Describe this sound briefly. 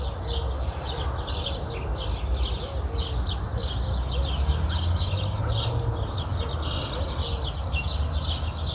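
A chorus of songbirds chirping and twittering in many quick, overlapping high notes, with a steady low rumble underneath.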